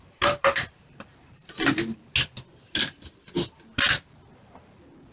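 Sharp clicks and clacks of a CZ Scorpion Evo 3 S1 pistol being handled, about seven of them over four seconds, the loudest a little after three and a half seconds in.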